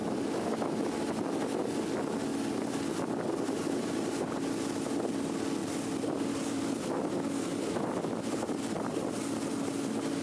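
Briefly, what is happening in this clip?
Small motorboat's engine running steadily at a constant pace, with a hum that holds one pitch, and wind buffeting the microphone.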